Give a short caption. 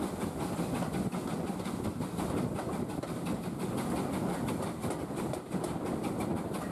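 Railway carriage running along the track, heard from an open carriage window: a steady rumble and rattle of the wheels on the rails, with frequent small clicks.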